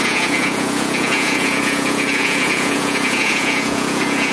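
Mini concrete mixer's small petrol engine running steadily, turning the empty drum.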